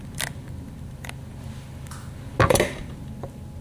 Sound effects > Objects / House appliances
Squeaky chair 2 - Dji-mic3
Subject : My squeaky office chair before applying some WD-40 (it fixed it a charm). Date YMD : 2025 October 21 Location : Indoor. Hardware : Dji-Mic3 internal recording. Weather : Processing : Trimmed and normalised in Audacity.
squeeky, grincing, mic3, metal, Dji-Mic3, chair, squeak, Omni, office-chair, Dji, squeaky